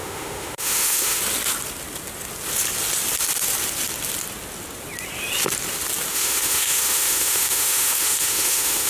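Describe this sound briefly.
Dry grass crackling and rustling as tortoises push through it, with scattered sharp snaps.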